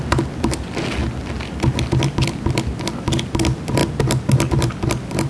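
Close-miked ASMR handling sounds: fingers and a small tool making irregular soft clicks and taps, several a second, over a low rumble.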